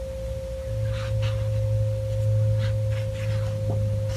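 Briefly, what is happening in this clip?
A faint steady high tone, like an electrical whine, runs under soft scratchy strokes of a watercolour brush on paper heard a few times.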